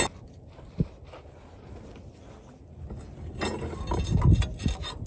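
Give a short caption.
Metal tools clinking and scraping against the steel press plate of a compressed earth block machine as a screwdriver and pry bar work it loose.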